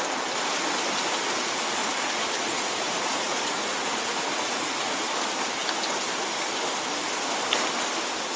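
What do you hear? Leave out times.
Steady heavy rain falling, an even hiss.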